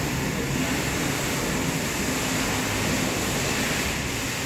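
Steady mechanical drone with an even hiss and no separate events.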